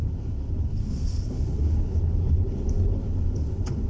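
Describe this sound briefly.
Road noise inside a moving car: a steady low rumble of engine and tyres.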